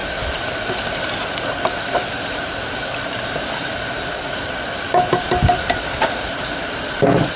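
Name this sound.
deep fryer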